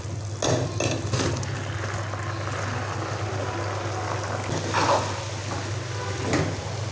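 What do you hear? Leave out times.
Sugar syrup bubbling at the one-thread stage as boiled rice is added and stirred with a metal slotted spoon: a steady hiss with a few knocks of the spoon against the pan.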